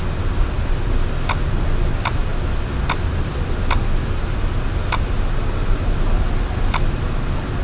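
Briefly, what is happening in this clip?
Computer mouse button clicking: about nine single sharp clicks, spaced unevenly, over a faint low hum.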